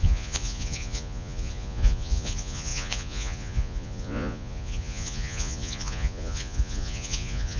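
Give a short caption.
Hands rubbing and squeezing together close to a microphone: faint, sticky skin-and-lotion sounds with scattered small crackles.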